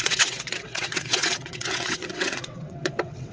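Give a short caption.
Plastic packaging pouch crinkling and crackling in the hands as it is torn and pulled open, in quick irregular bursts, over a low steady hum.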